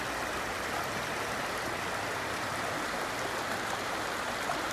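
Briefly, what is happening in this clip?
Shallow river running over rocks: the steady rushing and splashing of water through small rapids and riffles.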